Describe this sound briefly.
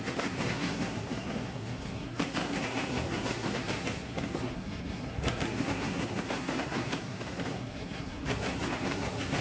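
Freight train cars rolling past, their wheels clicking over rail joints.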